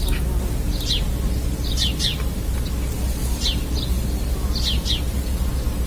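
Small birds chirping: short, high, downward-sliding chirps, often in pairs, every second or so, over a steady low hum.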